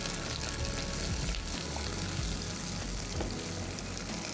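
White fish fillets sizzling steadily in hot oil in a frying pan as they are turned with metal tongs, with one sharp click about one and a half seconds in.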